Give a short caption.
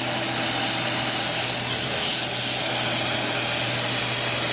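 John Deere 4440's turbocharged six-cylinder diesel running hard under load as the tractor drags a weight-transfer pulling sled. It is a loud, steady engine drone with no let-up.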